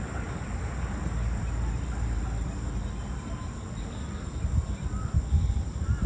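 Outdoor ambience: a low rumble that swells and falls, like wind on the microphone, with a few faint short chirps from about four and a half seconds in.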